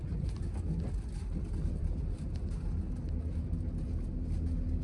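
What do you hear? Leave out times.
City express bus on the move: steady engine and road rumble.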